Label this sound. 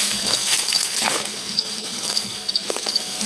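wind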